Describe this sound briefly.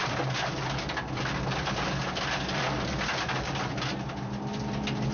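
Inside the cabin of a Peugeot 205 1.9 rally car at speed: the four-cylinder engine running hard under a dense, loud crackle of road and tyre noise from beneath the car.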